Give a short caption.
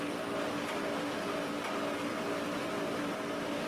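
Diesel engine of a 2008 Seagrave Marauder II fire engine idling steadily.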